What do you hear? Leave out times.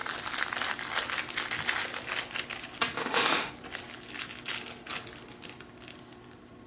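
Crinkling and rustling as hands handle packaging.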